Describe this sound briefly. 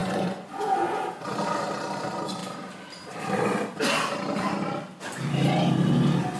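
Tigers roaring and growling, one loud roar after another with barely a pause, starting suddenly after a moment of silence.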